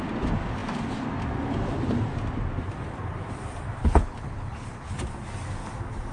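A fitted bed sheet being pulled and tucked over a truck cab's bunk mattress: fabric rustling and handling with scattered light clicks, and one sharper thump about three and a half seconds in. A steady low rumble runs underneath.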